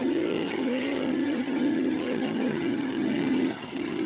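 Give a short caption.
Dirt bike engine revving up and down over and over as the rider works the throttle through the course.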